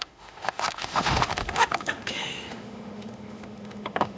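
Handling noise from a camera being set up and positioned by hand: a run of close clicks, knocks and rubbing, densest in the first two seconds, a brief hiss, then a few more clicks near the end.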